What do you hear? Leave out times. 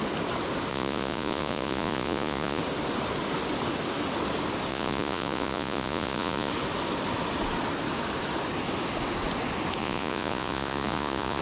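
The South Platte River rushing through whitewater rapids over boulders.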